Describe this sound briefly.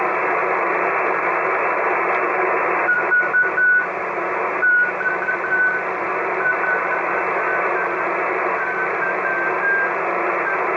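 Morse code from a home-built one-transistor crystal transmitter with a large HC6 crystal, heard through an SDR receiver: a keyed beep sends dots and dashes over steady receiver hiss.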